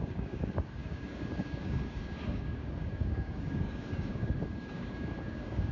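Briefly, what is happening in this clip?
Freight cars rolling past at track side: a heavy, steady rumble of wheels on rail with scattered clicks.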